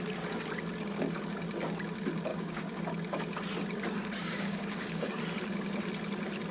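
Water lapping and splashing against the side of a small boat, with a few faint short splashes, over a steady low hum.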